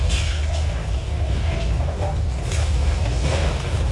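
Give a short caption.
African elephants drinking at a waterhole: water splashing and trickling as they draw it up and pour it from their trunks, in irregular spells over a steady low rumble.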